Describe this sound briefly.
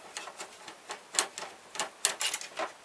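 Irregular light clicks and taps of hands handling the plastic housing and small parts of a printer being taken apart.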